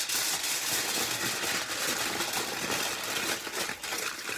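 Sheet of aluminum foil being crumpled and squeezed into shape by hand: a continuous dense crinkling crackle.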